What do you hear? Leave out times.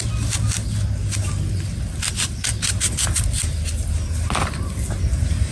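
Kitchen knife cutting through a fresh apple.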